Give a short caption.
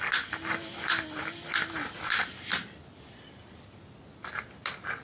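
Small plastic toy rickshaw with a doll rider, pushed by hand across a hard floor.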